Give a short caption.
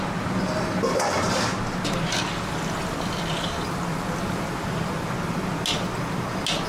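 Restaurant kitchen sound: a steady low hum over a constant hiss, with a handful of sharp clinks, as of a metal utensil striking a pot.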